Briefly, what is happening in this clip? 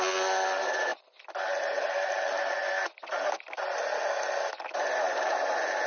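A small rotary tool running steadily on the aluminium casting, giving a steady whine, which cuts out abruptly a few times.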